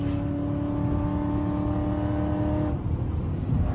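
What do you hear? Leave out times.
Ford Mustang's 5.0 V8 heard from inside the cabin, held at one steady high pitch at speed over road rumble.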